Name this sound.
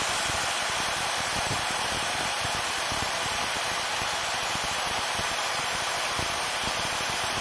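hammer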